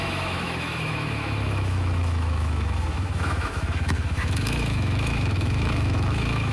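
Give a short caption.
TVS Apache RTR 160 4V's single-cylinder engine revving and pulling hard in the low gears, its pitch rising and falling.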